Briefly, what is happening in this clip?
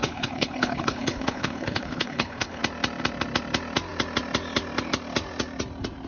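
Yamaha YZ250 single-cylinder two-stroke engine idling after a fresh top-end rebuild.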